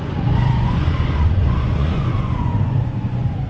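Road traffic rumbling, with an emergency-vehicle siren wailing over it, its pitch slowly rising and falling and fading out near the end.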